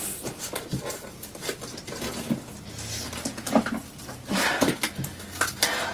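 Cardboard box being torn and picked open by hand: irregular scratching, ripping and crinkling of card and paper, with a few short strained grunts about three and a half and four and a half seconds in.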